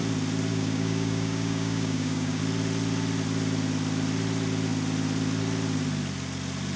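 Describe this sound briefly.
Toyota 1JZ-GTE turbocharged 2.5-litre straight-six, swapped into a Toyota Kijang, running and blipped up and down in several short revs.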